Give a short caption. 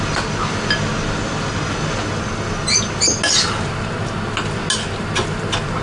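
Croquette mixture of mashed potato, salt cod, egg and parsley being mixed in a glass bowl.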